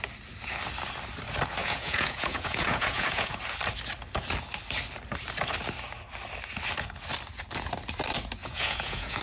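Paper pages of a handmade mixed-paper journal being turned and handled: irregular rustling and crinkling of stiff paper and crumpled kraft paper. A sharper crinkle comes about one and a half seconds in, and the rustling grows busier near the end as a crumpled kraft-paper page is lifted.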